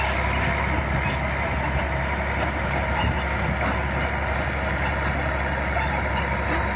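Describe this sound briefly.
A crawler bulldozer's diesel engine runs steadily while the machine pushes soil with its blade, with faint clanks from the tracks.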